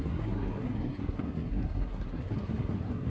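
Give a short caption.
Motorcycle engine running steadily under way on a rough gravel mountain road, heard from a camera on the bike.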